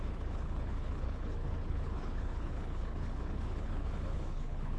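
Canal tour boat's engine running steadily with a low drone, heard from on board.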